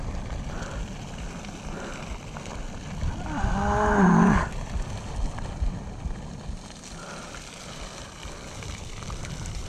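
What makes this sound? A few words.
human groan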